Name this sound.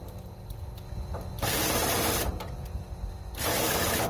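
drill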